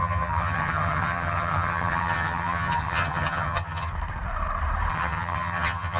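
Radio-controlled Panther tank driving over snow, heard from a camera mounted on its hull: a steady whine from its drive motors and gearboxes that wavers up and down, over a low rumble, with a few sharp clicks.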